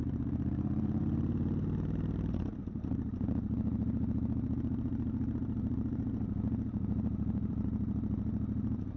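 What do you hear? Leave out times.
Triumph Scrambler 1200 XC's 1200 cc parallel-twin engine running at low revs.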